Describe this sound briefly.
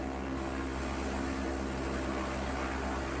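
Helicopter running with its rotor at speed.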